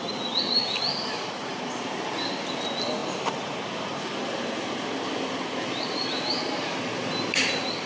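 Outdoor woodland ambience with a bird giving several short, high, rising chirps, and a single sharp click near the end.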